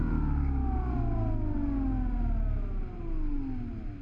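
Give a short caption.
Electric motor and propeller of an RC plane heard from an onboard camera: a whine that dips, rises.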